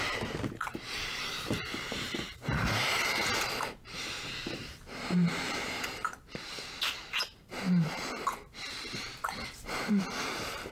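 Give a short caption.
Close-miked kissing: about a dozen spread-out wet lip smacks, several with a short low hum, and breathing between them.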